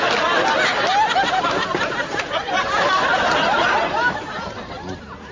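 Several overlapping voices chattering and snickering, with laughter mixed in, fading down over the last second or so.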